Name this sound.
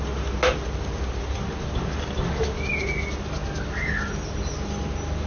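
bird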